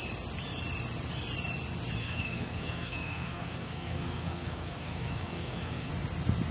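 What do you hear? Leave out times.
Background insect chorus, crickets or similar, holding a steady high-pitched trill.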